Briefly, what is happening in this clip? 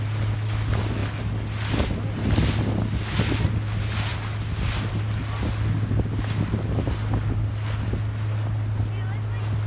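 A boat's motor drones steadily while the boat is under way towing a rider, with the rush of the wake and wind buffeting the microphone.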